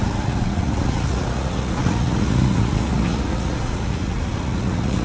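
Vehicle engine idling, a steady low rumble.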